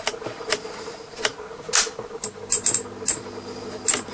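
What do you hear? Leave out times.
20 W fluorescent lamp circuit clicking sharply and irregularly, about a dozen clicks, as it tries to start an end-of-life tube.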